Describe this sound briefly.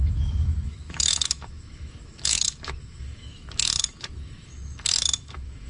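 A hand ratchet with a 1-1/16 inch socket clicks as it backs off the top-mounted oil filter housing cap on a Ford Bronco's 2.7L EcoBoost engine.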